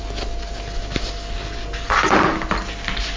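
Small clicks and rustles of a crochet hook working t-shirt yarn by hand, with one louder knock about two seconds in.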